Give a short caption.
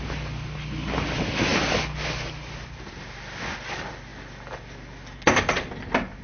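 Clothes rustling and handling noises as a person pulls on jeans and moves about a small room over a low steady hum.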